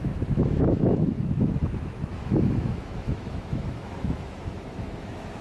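Wind buffeting the microphone in uneven gusts, strongest about half a second in, then settling into a steadier low rumble.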